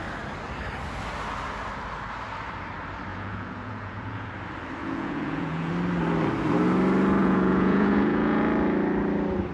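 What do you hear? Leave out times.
Chevy Silverado's 6.2-litre V8 through long-tube headers, high-flow cats and a Borla ATAK dual exhaust. The truck pulls away and accelerates hard.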